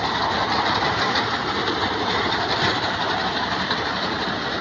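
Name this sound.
reaper binder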